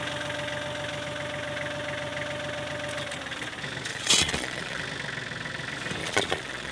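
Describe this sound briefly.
Kubota L35 tractor-loader-backhoe's diesel engine starting in the freezing cold and running.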